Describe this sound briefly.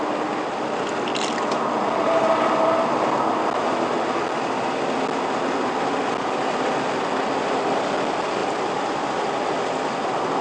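Car engine heard from inside the cabin during a track lap, its note rising and falling with the throttle.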